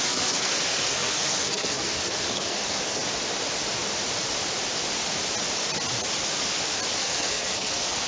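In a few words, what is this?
waterfall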